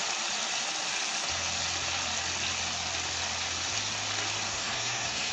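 Chicken pieces sizzling in hot oil in a kadai, a steady hiss that cuts off suddenly near the end. The chicken is nearly done, frying dry with no water left.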